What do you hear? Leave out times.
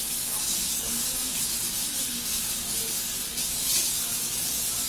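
Water running steadily from a kitchen tap into the sink.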